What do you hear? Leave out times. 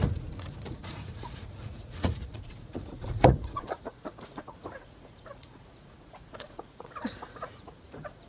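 Hens clucking around a nest box while straw nesting material rustles and crackles under a hand picking up eggs.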